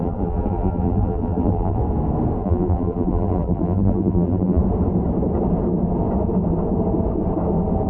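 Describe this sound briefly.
Keihan 13000 series electric train running, heard from inside the car.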